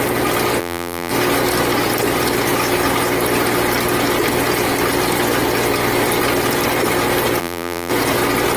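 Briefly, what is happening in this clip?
Steady, faint trickle of running water in a home aquarium, with a low steady hum underneath.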